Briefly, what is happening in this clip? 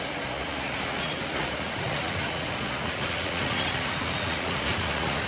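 KiwiRail freight train passing: wagon wheels clattering over the rail joints.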